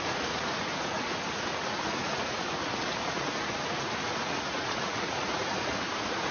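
Heavy rain pouring steadily onto a flooded street, an even, unbroken hiss.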